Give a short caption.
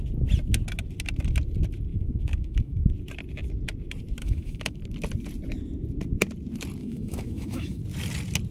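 Handling noise from setting up a folding camp stretcher bed: scattered clicks, knocks and scrapes from the frame and its fabric bed, with a steady low rumble underneath.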